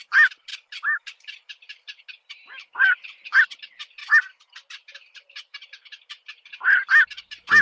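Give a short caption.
Black-crowned night herons calling.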